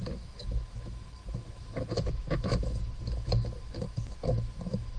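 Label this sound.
car parts handling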